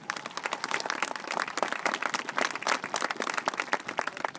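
Crowd applauding, a dense patter of many hands clapping that breaks out suddenly and keeps up.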